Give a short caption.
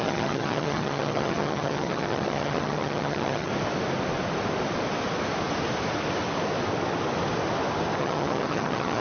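A fast river tumbling over rocks below a tall waterfall: a steady, even rush of water that does not change in level.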